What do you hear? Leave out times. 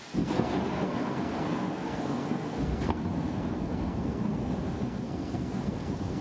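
Steady rain hiss.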